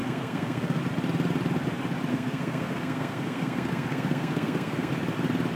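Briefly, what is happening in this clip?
Motorbike engines idling in stopped traffic, a steady low hum.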